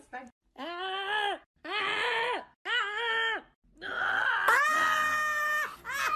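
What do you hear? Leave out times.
A person's voice making a whining, yawn-like noise in time with a cat's yawn: three short wails that rise and fall.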